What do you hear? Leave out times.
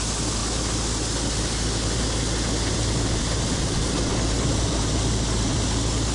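Case IH 2166 combine harvester running steadily while harvesting corn, with its unloading auger emptying shelled corn into a trailer. Its diesel engine and threshing machinery make a constant drone with a hiss over it.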